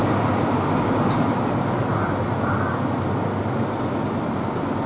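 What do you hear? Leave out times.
Steady traffic rumble.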